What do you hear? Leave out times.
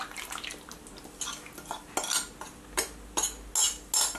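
Raw chicken wings being mixed with marinade in a glass bowl: clinks and knocks of a dish and a metal utensil against the glass, with wet sounds of the coated wings being turned.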